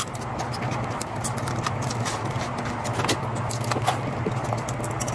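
Hands cracking and pulling apart cooked crab shells over a metal pan, a string of short scattered clicks and crunches over a steady low hum.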